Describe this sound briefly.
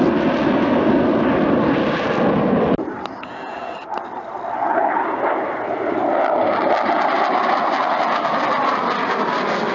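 Romanian Air Force MiG-21's afterburning turbojet engine running loud and continuous as the jet climbs and circles overhead. Its tone has a hollow phasing that sweeps down and back up as the aircraft passes.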